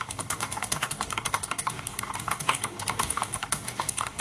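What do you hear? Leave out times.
Fast two-handed typing on a Fuhlen SM680R mechanical keyboard fitted with thick-walled crystal keycaps: a dense, continuous run of key clicks. The typing sounds fairly soft, which the typist puts down to the very thick keycap plastic.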